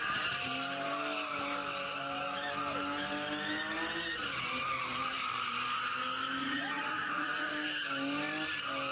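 Car doing donuts: engine held at high revs with its pitch wavering, over a continuous tyre screech. The engine note dips briefly about halfway through and again near the end.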